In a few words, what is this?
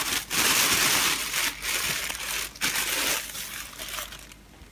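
plastic bag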